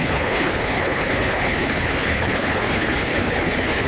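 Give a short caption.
Steady, unbroken rushing background noise, even in level throughout, with no pitched engine note or distinct strokes.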